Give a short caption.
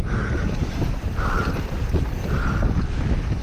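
Wind rushing over a chest-mounted camera's microphone at downhill mountain-bike speed. Under it, knobby tyres rumble over a dry dirt track and the bike rattles with many short clicks over the bumps.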